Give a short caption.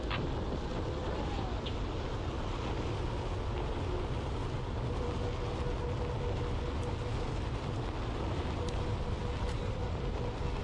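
Wind rumbling on the microphone as a Onewheel GT-S rolls along a dirt path, with a faint steady whine from the board's hub motor for stretches and a few light ticks.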